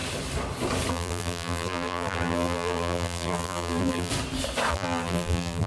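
Latex party balloons being handled and knotted by hand: rubber rubbing and squeaking, with a few soft knocks spread through.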